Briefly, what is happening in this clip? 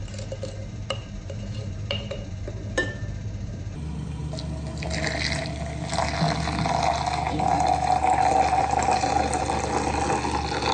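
A few light clicks.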